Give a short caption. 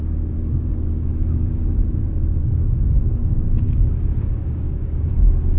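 Car driving at a steady pace: a continuous low engine and road rumble with a steady drone.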